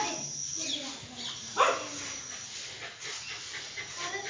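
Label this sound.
dog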